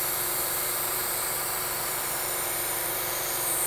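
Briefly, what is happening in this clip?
Milling machine spindle running steadily while an end mill takes a 70-thousandths-deep pass, cutting slots into a swage block.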